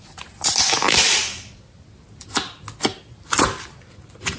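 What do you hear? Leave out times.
Hands working soft slime and clay: sticky clicks and crackles.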